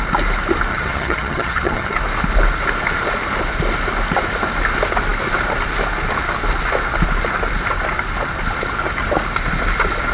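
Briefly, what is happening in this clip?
Horses wading through a river: steady sloshing and splashing of water, with many small scattered splashes.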